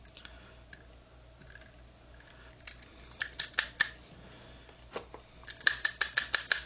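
Brass hair stacker holding a bunch of elk hair, tapped quickly and evenly on the tying bench, about six or seven taps a second, starting about five and a half seconds in, to even the hair tips. A few single clicks and knocks come earlier.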